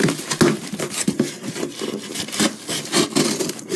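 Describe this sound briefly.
Cardboard box being worked open by hand: packing tape and cardboard flaps scraping, rubbing and crinkling in quick irregular clicks.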